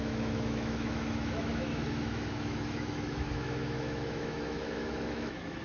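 Audi A5 engine idling as the car creeps slowly forward, a steady hum with a few held tones that stops shortly before the end.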